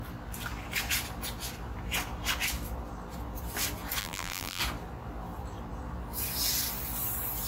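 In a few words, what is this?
spray can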